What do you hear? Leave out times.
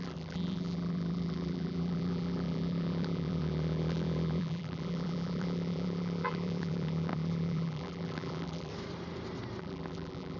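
Yamaha FZ 2013 motorcycle's 153 cc single-cylinder engine running under way.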